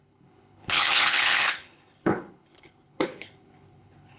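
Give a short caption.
A small spice jar shaken hard to shake paprika out, in several short bursts of rapid rattling clicks, with a few single taps and knocks in between.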